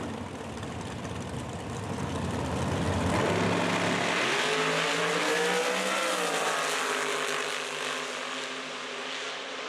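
Two Top Dragster race cars' engines running at the starting line, then launching about three and a half seconds in with a sudden jump in loudness. The engine pitch climbs as they accelerate, then drops and holds lower while the sound slowly eases as the cars run away down the track.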